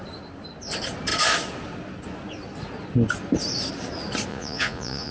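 Small birds chirping in short, high notes that come in quick runs, with a sharper, louder sound about a second in.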